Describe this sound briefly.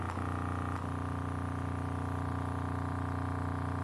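A bare Aiwa 6.5-inch midbass speaker driver playing a 30 Hz tone in free air, its cone flexing hard. It sounds as a loud, steady low hum with a dense stack of overtones reaching well up in pitch, the distortion of a small driver pushed to its limit.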